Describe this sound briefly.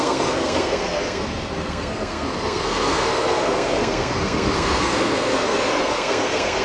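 Tank wagons of a freight train rolling past at speed close by.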